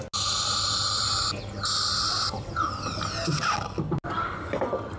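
Automatic coffee machine making a café latte: hissing spurts of steam and air with a whistling tone as it froths and dispenses milk, stopping suddenly about four seconds in, followed by a few small clicks and drips.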